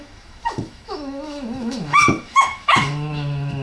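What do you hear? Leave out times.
Dog play vocalizing.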